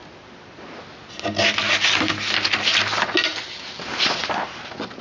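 Handling noise: a cluster of sharp knocks and rubbing scrapes on wood and paper, loudest from about one and a half to three and a half seconds in, with a couple of shorter bursts after.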